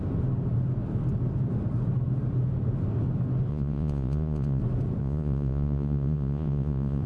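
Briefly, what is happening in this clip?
Steady low drone of a car driving at highway speed, heard from inside the cabin, with high wind rushing against the car.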